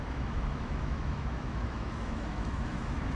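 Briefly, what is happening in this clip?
City street traffic noise: a steady wash of passing cars.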